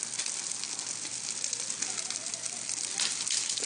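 Bonfire of brush and twigs burning, a steady hiss with small crackles throughout and two sharp cracks a little after three seconds in.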